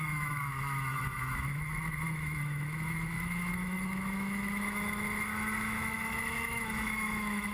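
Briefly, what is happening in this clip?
Junior Rotax 125 cc two-stroke kart engine at racing speed, its pitch climbing along the straights and dropping off as it slows into corners, again and again.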